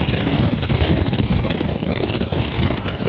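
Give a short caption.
Hero commuter motorcycle's single-cylinder engine running steadily at cruising speed, heard from the rider's seat through steady wind buffeting on the microphone.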